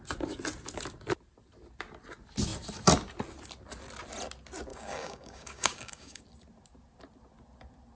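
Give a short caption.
Clear tape seal stickers on a white cardboard keyboard box being slit with a small knife and peeled, with tearing, scraping and sharp clicks of cardboard being handled.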